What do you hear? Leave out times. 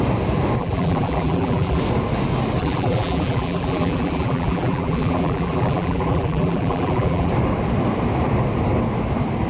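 Tokaido Shinkansen train moving along the station platform.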